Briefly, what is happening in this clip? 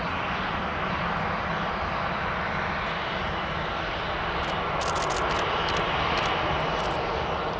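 Airbus A320 jet engines at low taxi thrust.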